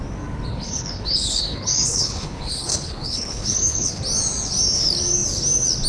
Khan al-Umdan, Acre - Khan al Umdan in Acre
Khan al Umdan in Acre